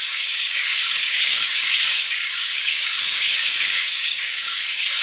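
Several motorised Lego trains running at full speed on plastic track: a steady, high-pitched hiss-like rattle of wheels and motors that swells a little at times.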